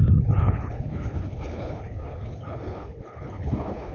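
Footsteps walking steadily on an asphalt path, about two steps a second, with a louder low rumble in the first half second.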